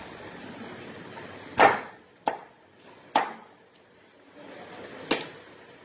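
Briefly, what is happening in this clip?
A large curved chopping knife striking raw green mangoes against a wooden block, cutting them into pieces for pickle.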